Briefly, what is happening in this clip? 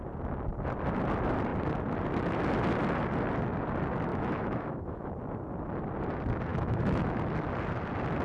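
Loud wind buffeting the microphone of a camera carried through the air in flight.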